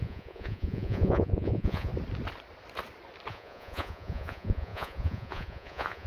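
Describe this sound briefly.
A hiker's footsteps crunching at a steady walking pace on a dirt and gravel trail, with a low wind rumble on the microphone through the first part.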